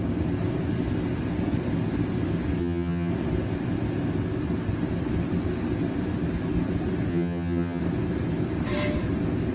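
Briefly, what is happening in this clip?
Straight-piped 392 HEMI V8 idling steadily, a dense low exhaust rumble.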